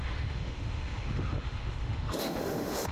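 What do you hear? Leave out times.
Wind buffeting the microphone of a camera on a moving mountain bike, with the tyres rolling over a gravel path.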